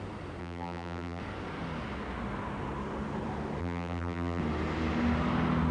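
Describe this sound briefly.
Road traffic.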